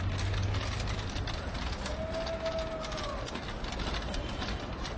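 Busy street traffic: a nearby bus or minibus taxi engine rumbling low, fading out within the first second or two, over steady traffic noise. About two seconds in, a short high tone rises and falls for about a second.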